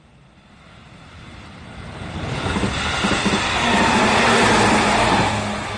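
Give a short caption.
JR Central electric commuter train passing close by on the line.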